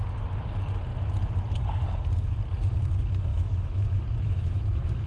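Steady low rumble of wind buffeting the microphone and tyre noise while cycling along a path.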